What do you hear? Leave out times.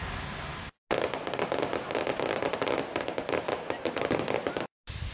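A fireworks display.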